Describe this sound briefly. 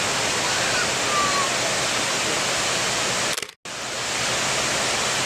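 Steady rushing of a waterfall pouring over a spillway onto rocks.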